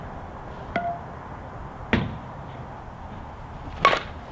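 A softball struck by a 2024 Axe Scorch endload slowpitch bat: one sharp, ringing crack about four seconds in, the loudest sound. Two softer knocks come before it, about one and two seconds in.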